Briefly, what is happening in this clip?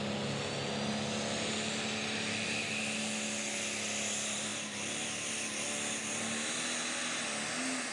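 Light Pro Stock pulling tractor's turbocharged diesel engine running flat out under the load of a weight-transfer sled.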